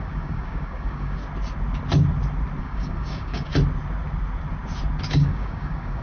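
Trading cards being flipped through by gloved hands. Three soft click-taps land about a second and a half apart as cards are moved through the stack, with fainter paper ticks between them over a low steady hum.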